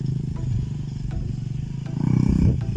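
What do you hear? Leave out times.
Small 125 cc Chinese dirt bike engine being ridden, growing louder as the bike approaches, its pitch rising and falling as the throttle is worked. After the ride the rider finds it pulls in first gear but is weak beyond that and chokes in fourth, which is put down to running too rich.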